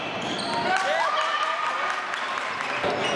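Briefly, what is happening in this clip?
Live game sound of a basketball game in a large gym: voices of players and spectators calling out and echoing, with a basketball bouncing on the hardwood floor.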